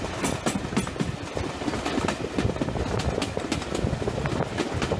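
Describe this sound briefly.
Steam-hauled train behind GWR Small Prairie 2-6-2 tank engine no. 5542 running at speed, heard from an open carriage window: a steady running noise with the wheels clattering over the rails.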